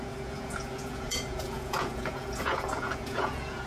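Kitchen clatter: a handful of light knocks and clinks of dishes and utensils, one of them a ringing clink about a second in, over a steady low hum.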